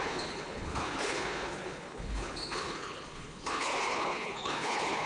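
Squash rally: the ball is struck hard four times, sharp hits each echoing briefly in the court, the last two about a second apart. Short high squeaks of court shoes on the wooden floor come between the hits.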